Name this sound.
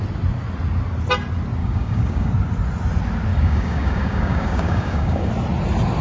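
traffic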